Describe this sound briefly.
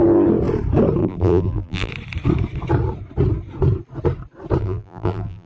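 Lions roaring and growling close up as they reach a pile of meat.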